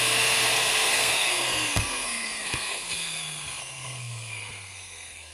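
A 1400-watt vacuum cleaner motor from a backpack vacuum running at full speed with a loud high whine and rush of air. A click about two seconds in, then it coasts down, the whine falling in pitch and fading.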